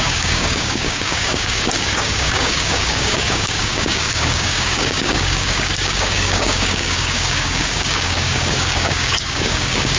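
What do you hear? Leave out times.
Steady rain, a dense patter of individual drops with a couple of louder drips.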